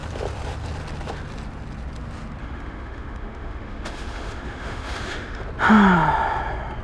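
A steady low rumble, with one short wordless vocal sound, a sigh or grunt falling in pitch, about five and a half seconds in.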